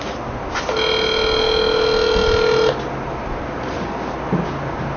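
Phone ringback tone heard through a smartphone's speaker: one steady ring about two seconds long, starting about a second in, which means the call is ringing through at the other end.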